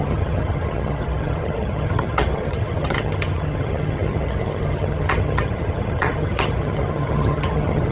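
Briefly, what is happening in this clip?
Scattered light clicks and taps, about eight at irregular intervals, as small screws, tools and flex-cable parts of an iPad Pro are handled during the disconnection of its lower display flex cables, over a steady low hum.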